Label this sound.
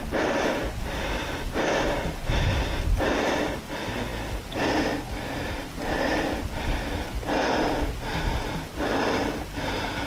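breathing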